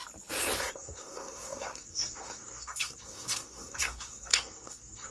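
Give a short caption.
Close-miked eating sounds: wet chewing and lip smacks of a mouthful of rice and curry, with many short sharp clicks, and fingers squishing rice and gravy on the plate.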